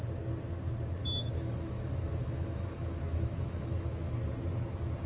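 KONE hydraulic elevator travelling up, heard from inside the cab: a steady low hum from the hydraulic pump as the car rises. A short high beep sounds about a second in.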